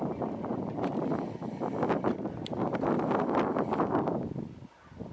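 Wind buffeting the microphone, with rustling and sharp clicks from a handheld camera being moved, easing off briefly near the end.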